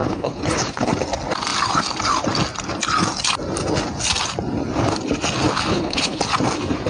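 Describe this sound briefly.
Close-up chewing of shaved ice: a dense, unbroken run of crisp crunches.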